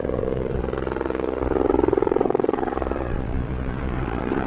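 Aircraft passing close by, a loud rumble with a rapid, even pulsing that swells to its loudest a little past two seconds in.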